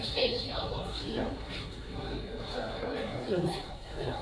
坂里大宅, Beigan Township - in the Old houses
Tourists, Old houses
13 October 2014, ~15:00